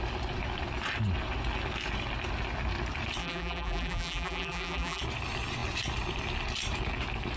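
Pot of ramen boiling over a burning solid-fuel canister: a steady sizzling hiss with a sharp crackle about once a second. The fuel crackles like burning firewood.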